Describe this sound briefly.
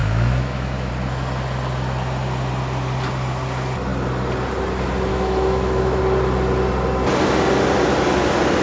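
John Deere 250 skid steer's diesel engine running.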